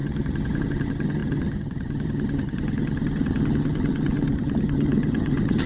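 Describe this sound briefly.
Two-wheel walking tractor's diesel engine running under load as it pulls a loaded trailer through a muddy rice field.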